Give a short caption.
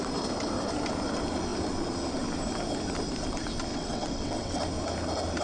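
Coal-fired ride-on live steam locomotive getting under way and running along the track, its wheels clattering with rapid clicking on the rails.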